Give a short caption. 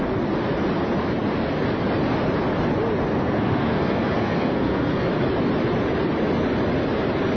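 Steady, loud rush of wind buffeting the camera microphone during a tandem parachute descent under an open canopy.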